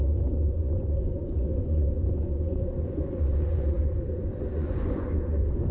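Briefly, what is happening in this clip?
Bicycle-mounted camera picking up steady low road rumble and wind buffeting while riding on damp asphalt.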